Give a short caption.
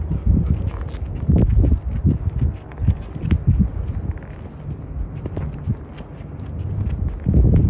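Footsteps of a person and a dog walking on a concrete sidewalk, an irregular run of soft low steps and scuffs.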